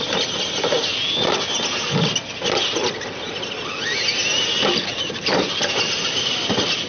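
Electric Clod Buster-style RC monster trucks racing on a dirt track: a high motor and gearbox whine that rises and falls as they accelerate and slow. Several sharp knocks and clacks come as the trucks hit ramps and land.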